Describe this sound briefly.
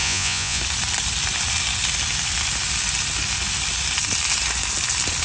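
Bone-in lamb chops sizzling in a hot carbon-steel frying pan on a pellet stove.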